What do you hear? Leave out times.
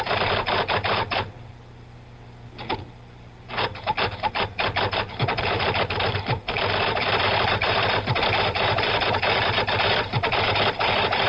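IBM Correcting Selectric electric typewriter typing rapidly, its typeball striking the paper in a fast stream of clacks.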